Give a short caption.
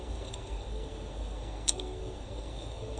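Scattered clicks and taps of plastic and metal as a laptop hard drive is set into its bay and pressed home.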